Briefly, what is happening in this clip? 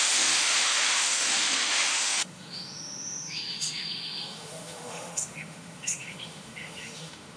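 Outdoor ambience of birds chirping and insects trilling.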